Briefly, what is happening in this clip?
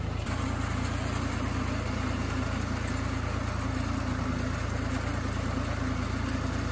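Tractor engine running steadily under load, driving a front-mounted reaper binder that is cutting standing wheat.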